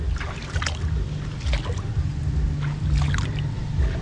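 Scattered wet splashes and squelches from shallow pond water and mud, over a continuous low rumble.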